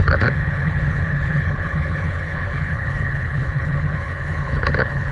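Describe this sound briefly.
Steady wind rush and rumble on a handheld action camera's microphone during a tandem paraglider flight, with a couple of short clicks from handling the camera pole.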